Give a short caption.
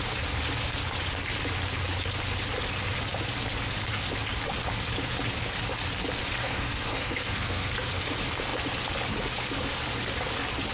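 Steady rain: a constant hiss dotted with many small drop ticks, with a low hum underneath.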